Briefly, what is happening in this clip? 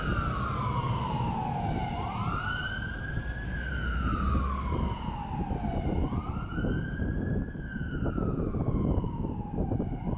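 Scania fire engine pulling out with its truck engine running.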